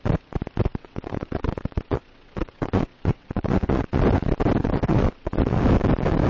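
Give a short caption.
Loud, harsh rushing noise with no clear tone, cutting in and out abruptly many times, from the audio channel of an FPV racing drone's analog video feed.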